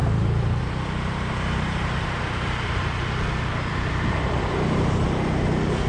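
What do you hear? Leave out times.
A vehicle's engine droning steadily while driving along a street, with road and tyre noise over it.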